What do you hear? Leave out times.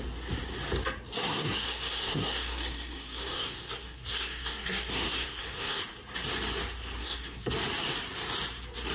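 A cardboard shipping box being unpacked: a few knocks and scrapes of the cardboard early on.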